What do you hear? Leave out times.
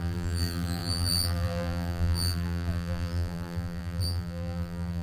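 Busy outdoor market ambience: a steady low engine rumble under indistinct voices, with short high chirps or squeaks now and then.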